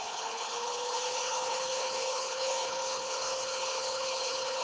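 A pair of 12-inch ProForm brushless electric radiator fans finishing their soft-start ramp: the whine rises slightly in pitch for the first second or so, then holds steady at full speed over a strong rush of air.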